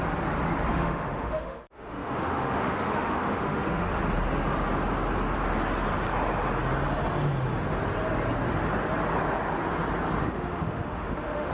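Steady city road traffic noise, a low rumble with hiss, as heard from a moving sightseeing bus. It drops out suddenly for a moment about one and a half seconds in.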